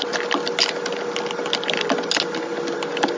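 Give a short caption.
Saw chain links and metal parts clinking and clicking irregularly as a chain and bar are fitted onto a Stihl 021 chainsaw by hand.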